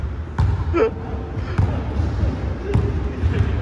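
Basketball dribbled on a hardwood gym floor: slow, evenly spaced bounces about a second apart, three in all, each a sharp slap in a large gym.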